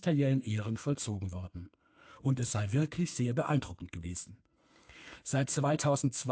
lehesten - staatsbruch
Produktion: Deutschlandradio Kultur/Norddeutscher Rundfunk 2009
Germany